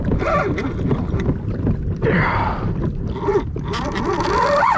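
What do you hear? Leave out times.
Spinning reel being cranked hard against a hooked fish on a bent rod, in several bursts of whining line and reel noise that rise and fall in pitch.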